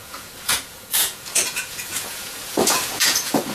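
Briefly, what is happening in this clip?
Indoor handling and movement sounds.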